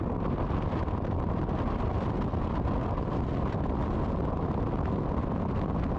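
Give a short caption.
Yamaha R15 motorcycle ridden at road speed, heard through a helmet-mounted camera: steady, loud wind rush on the microphone with the engine running under it.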